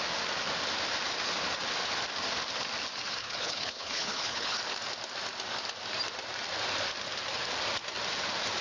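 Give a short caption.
O scale two-rail model trains running close by: a steady, rain-like hiss of metal wheels rolling on the rails, with a faint motor whine at times.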